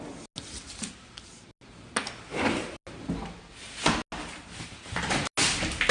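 Sheets of paper being handled and slid across a cloth-covered table, in several short rustling, scraping sweeps with light knocks.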